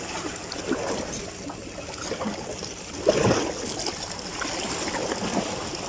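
Small sea waves lapping gently against shoreline rocks, with a slightly louder slap about three seconds in.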